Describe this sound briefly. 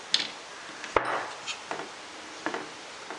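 Small brass and wooden parts being handled and fitted into a wooden case.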